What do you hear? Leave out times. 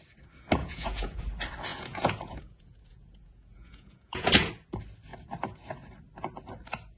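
Hands handling a rigid cardboard gift box: the lid being opened, packaging scraping and rustling, a drawer slid out and items in it rustled.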